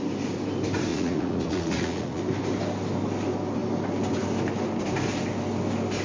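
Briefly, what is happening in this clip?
Fully pneumatic vertical form-fill-seal pouch packing machine running on 500 g detergent packs.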